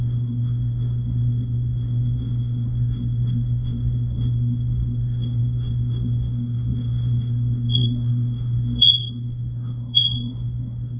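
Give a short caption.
A steady low hum, with a few short high-pitched chirps.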